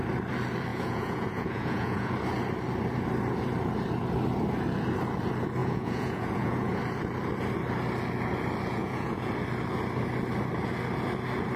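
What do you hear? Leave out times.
Small engine on portable rail-welding equipment running steadily at one constant speed, with a steady low hum and a hissing edge.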